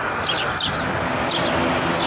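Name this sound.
bird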